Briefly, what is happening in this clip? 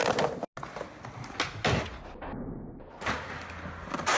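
Skateboard wheels rolling on pavement, with many sharp clacks of the board popping, flipping and landing.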